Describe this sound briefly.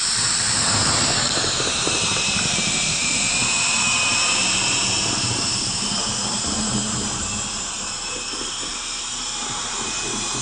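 Z-scale model train running on its track: the locomotive's tiny electric motor whines high, its pitch drifting up and down, over a steady hiss.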